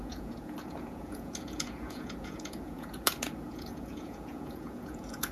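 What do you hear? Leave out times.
Cat chewing dry kibble.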